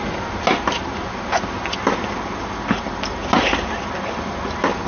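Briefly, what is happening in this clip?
Tennis balls being struck with rackets in a practice rally.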